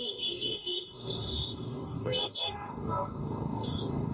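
Vehicle horns honking in dense city traffic: a rapid pulsing horn at about five beeps a second for the first second, then a short high tone. About halfway through comes a brief horn blast, followed by steady engine and road noise.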